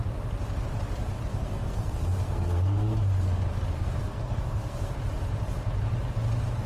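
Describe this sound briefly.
Lifted Toyota pickup's engine running as the truck works up a snowy rock ledge.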